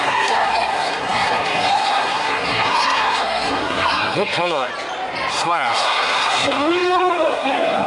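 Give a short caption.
Gym sound of a live basketball game: the ball bouncing on the hardwood court and players' sneakers squeaking, under steady shouting and chatter from a crowd in the stands.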